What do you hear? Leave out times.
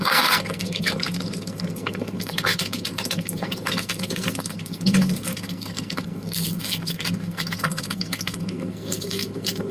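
Close-miked mukbang eating sounds.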